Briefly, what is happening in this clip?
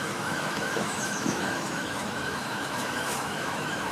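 Police siren.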